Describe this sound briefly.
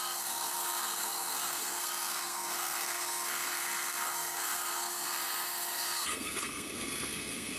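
Power saws, including a band saw, running and cutting wood in a string of short clips.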